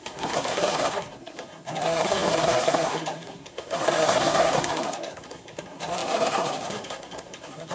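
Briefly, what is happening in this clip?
Bernina domestic sewing machine with a stitch regulator, free-motion quilting straight lines.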